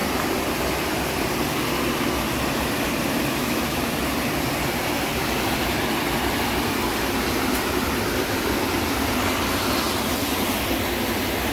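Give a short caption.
Steady rush of river water pouring over a low weir.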